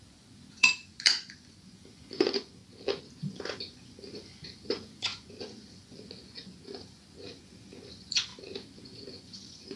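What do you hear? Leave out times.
Close-up eating sounds: crunching bites of a raw carrot and a metal spoon clinking and scraping in a bowl of fried noodles.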